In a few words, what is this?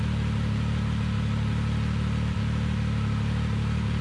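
motorcycle engine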